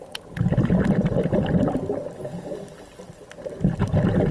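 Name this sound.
scuba bubbles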